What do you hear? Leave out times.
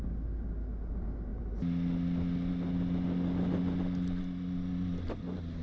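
Motorcycle engines and riding wind heard from on board.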